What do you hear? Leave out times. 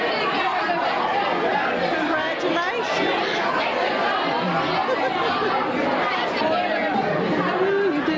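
A crowd of teenagers chattering, many voices talking over one another at once, with some close to the microphone.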